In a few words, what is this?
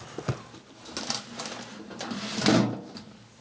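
metal tin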